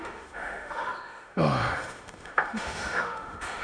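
A weightlifter breathing hard after a set on a chest press machine, with one loud voiced exhale about one and a half seconds in that falls in pitch.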